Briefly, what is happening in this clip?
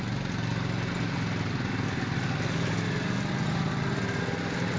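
Garden tractor engine running steadily, its pitch wavering slightly up and down.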